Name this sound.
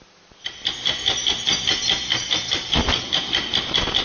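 clock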